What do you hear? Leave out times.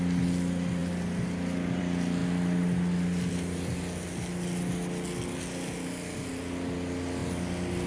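Self-serve car wash's high-pressure spray gun working: a steady, loud pump hum under the hiss of the spray.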